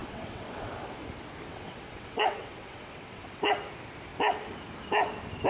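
A dog barking: five short, loud barks, starting a little over two seconds in and coming at uneven intervals of about half a second to a second and a quarter.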